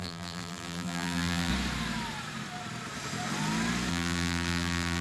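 2008 Suzuki Grand Nomade's J20A four-cylinder engine running, speeding up about a second in and again about three and a half seconds in as gasoline is splashed on the intake manifold. The fuel drawn in through a leak makes the engine pick up, which the mechanic takes for a cracked intake manifold.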